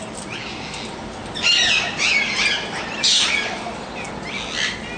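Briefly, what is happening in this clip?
Rose-ringed parakeets screeching in short, sharp squawks.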